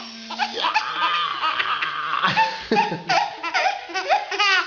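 A baby laughing hard in rapid, high-pitched bursts of giggles that break off and start again throughout.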